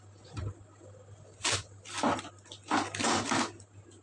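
A metal baking tin and wire cooling rack clattering as the tin is flipped upside down onto the rack: a run of sharp metal knocks, the loudest about three seconds in.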